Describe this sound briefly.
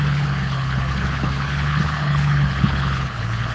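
Toyota Land Cruiser HDJ80's 4.2-litre turbo-diesel engine running at low revs as the truck crawls through mud.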